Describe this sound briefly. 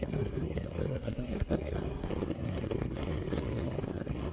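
Inside the cabin of a 2013 Scion FR-S at speed: its 2.0-litre flat-four engine running under a steady, loud wash of road and wind noise.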